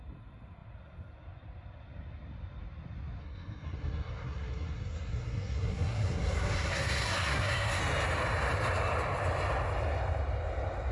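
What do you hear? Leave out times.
Twin-engine Embraer E-Jet regional jet taking off.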